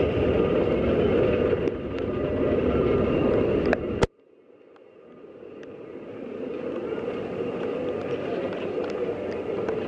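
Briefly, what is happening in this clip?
Steady rain with sharp ticks of drops striking the camera and its microphone.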